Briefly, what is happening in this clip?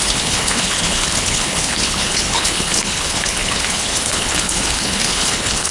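Water dripping and pattering after rain: many scattered drops ticking onto leaves and surfaces over a steady soft hiss.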